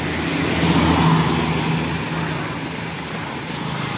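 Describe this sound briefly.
Diesel engine of a semi-truck tractor unit running steadily while reversing.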